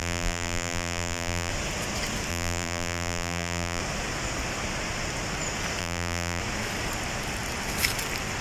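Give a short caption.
Steady outdoor forest ambience: an even hiss with a few faint, short, high chirps.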